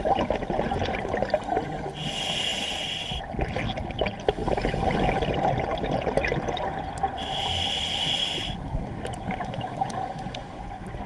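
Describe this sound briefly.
Scuba diver breathing through a regulator underwater.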